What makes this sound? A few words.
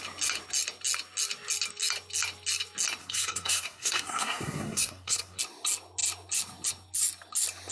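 ratchet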